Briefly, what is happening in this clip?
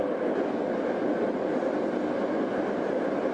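81-717.5M metro train running at speed through a tunnel, heard from inside the car: steady rumble of wheels and running gear with a steady droning tone in it.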